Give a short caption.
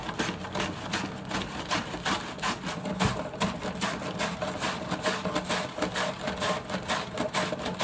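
Cabbage being shredded on a handheld mandoline slicer over a plastic catch box.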